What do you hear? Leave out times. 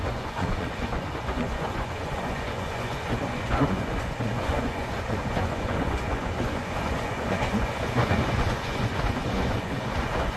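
Passenger train coaches running along the track, wheels clattering over rail joints under a steady rush of track and wind noise.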